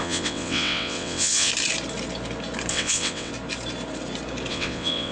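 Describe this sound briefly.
Paper chopstick sleeve rustling as disposable wooden chopsticks are slid out.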